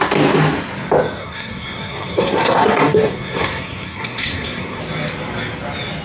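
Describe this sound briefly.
Small hard objects clattering and knocking as a drawer is rummaged through.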